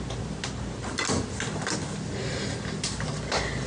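A few light, scattered clicks and taps from a curling iron being handled, the loudest about a second in, over a faint steady low hum.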